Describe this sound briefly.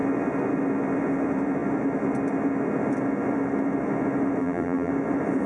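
Steady cabin noise of an Airbus A320 climbing after take-off: engine and airflow noise with a steady low hum through it.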